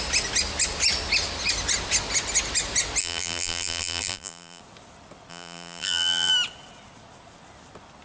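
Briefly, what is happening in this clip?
Birds chirping outdoors: two short calls over background noise.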